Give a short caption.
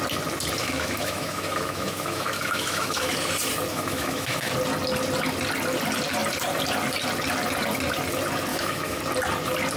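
Wire whisk stirring milk into a butter-and-flour roux in a metal saucepan for a béchamel: a steady liquid swishing with light clicks of the wires against the pan, the whisking done to keep lumps from forming as the milk goes in.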